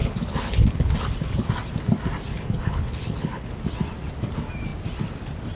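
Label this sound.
horse hooves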